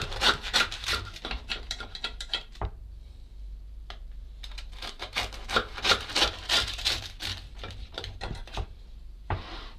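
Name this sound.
knife cutting bread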